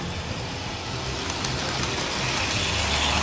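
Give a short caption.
American Flyer Santa Fe PA/PB toy diesel train running on S-gauge track: a steady electric motor and gear hum with wheel noise.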